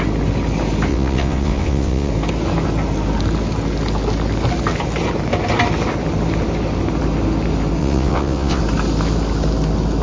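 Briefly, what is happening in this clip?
JCB backhoe loader's diesel engine running steadily, with scattered sharp knocks throughout.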